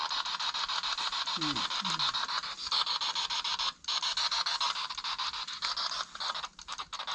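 Spirit box radio sweeping rapidly through stations: a steady hiss of static chopped into fast, even clicks. About one and a half seconds in come two short falling tones, with brief dropouts of the static around three and a half and six and a half seconds in.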